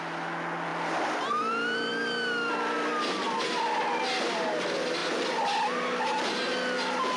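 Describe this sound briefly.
Police sirens wailing, their pitch repeatedly rising and falling and overlapping, over cars at speed.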